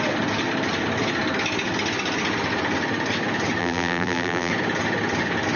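Farm tractor's diesel engine running steadily at low revs while the tractor slowly backs its trolley.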